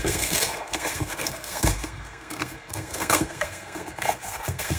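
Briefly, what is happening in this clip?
A cardboard shipping box being cut open with a hobby knife and unpacked: scattered knocks, scrapes and clicks of the knife and box.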